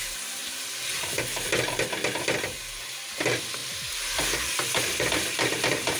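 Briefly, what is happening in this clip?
Chopped onion and garlic sizzling in olive oil in a stainless steel pot, sautéed until soft and translucent, with a wooden spoon scraping and knocking against the pot as it stirs.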